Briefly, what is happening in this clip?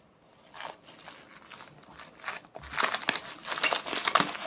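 Plastic cling wrap crinkling as it is peeled off a microwave-heated container.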